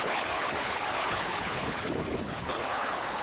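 Wind buffeting the microphone over the steady rush of the sea, on deck of a sailing yacht under way in a strong breeze.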